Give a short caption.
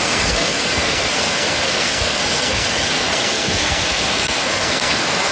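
Steady rush of water flowing over the rocks of a shallow mountain stream.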